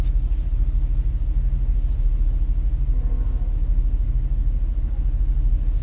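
Steady low rumble of a car idling, heard from inside its cabin.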